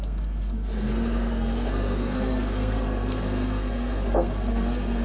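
A vehicle's engine running steadily along with road noise, heard from inside the cabin while driving a rough dirt road: an even, unbroken low drone with a faint knock about four seconds in.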